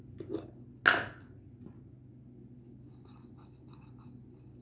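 A plastic jar of baby petroleum jelly being handled and opened: a sharp clack about a second in, after a couple of softer knocks, followed by faint light scratching and rubbing.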